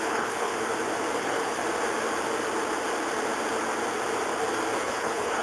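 A loud, steady mechanical drone of running machinery, unchanging throughout.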